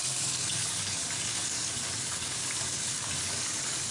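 Flour-battered boneless fish fillet deep-frying in a pan of hot oil: a steady sizzle.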